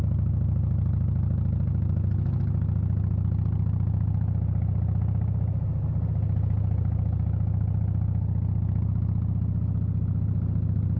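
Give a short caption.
Harley-Davidson Breakout's V-twin engine running steadily under way at low speed.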